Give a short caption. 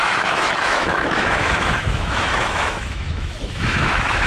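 Wind buffeting a skier's camera microphone, with the hiss of skis carving across packed snow swelling in bursts with the turns.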